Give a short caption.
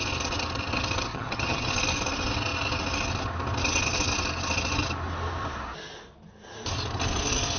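Wood lathe spinning a log with a steady low hum while a hand-held turning chisel cuts into it, a continuous rasping hiss of wood being shaved away.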